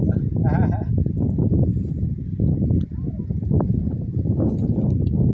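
Wind rumbling and buffeting on the microphone. A person's voice is heard briefly about half a second in, without clear words.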